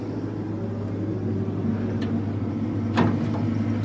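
Steady low hum of an idling engine, with a sharp click about three seconds in as a small access door in the tractor's side panel is opened.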